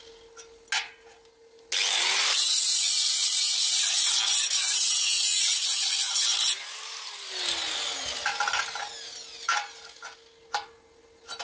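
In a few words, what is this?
angle grinder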